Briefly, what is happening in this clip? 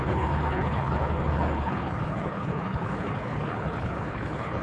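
Street traffic noise as cars drive past.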